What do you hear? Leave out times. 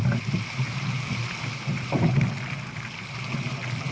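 Water rushing and splashing along the hull of a J/24 keelboat sailing downwind at speed, over a low, gusty rumble of wind on the microphone.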